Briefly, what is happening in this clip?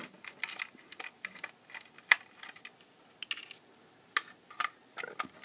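Small screwdriver working on a plastic wall socket: scattered clicks, light plastic taps and small metallic ticks as screws are undone and the socket's casing is prised apart.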